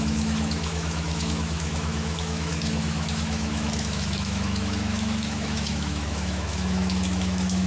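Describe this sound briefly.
Steady thunderstorm rain falling, with many individual drops ticking sharply on nearby surfaces, over a low drone whose pitch shifts now and then.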